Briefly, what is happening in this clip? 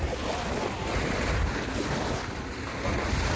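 Small waves washing on a sandy beach, with wind buffeting the microphone.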